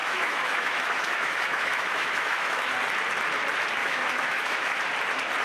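An audience applauding, a dense, even clapping that holds steady without a break.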